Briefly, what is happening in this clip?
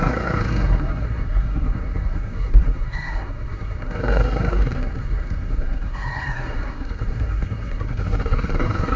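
Dirt bike engine running while being ridden, its pitch rising and falling as the throttle is opened and eased off.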